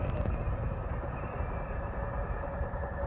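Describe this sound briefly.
Outdoor traffic ambience from a nearby road: a steady wash of passing vehicles.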